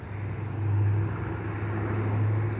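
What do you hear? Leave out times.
Urban road traffic.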